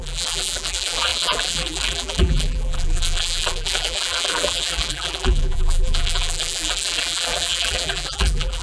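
Foil wrappers of Panini Prizm baseball card packs crinkling and tearing as they are ripped open by hand, in irregular bursts of crackle.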